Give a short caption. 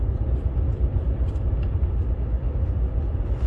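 Steady low road rumble heard inside a moving car.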